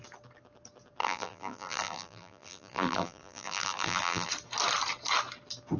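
Plastic or foil card packaging crinkling and rustling as it is handled, in several irregular bursts that are busiest about four seconds in.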